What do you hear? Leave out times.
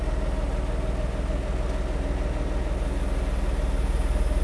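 John Deere tractor's diesel engine running steadily at low revs as the tractor creeps forward carrying a band saw on its loader's pallet fork, with a steady higher tone over the engine that comes and goes.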